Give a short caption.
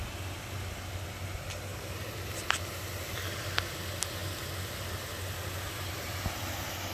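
Pickup truck idling with a steady low hum.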